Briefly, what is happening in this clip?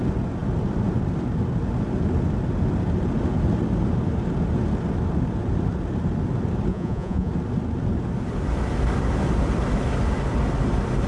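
Steady road and wind noise heard inside a moving car at highway speed.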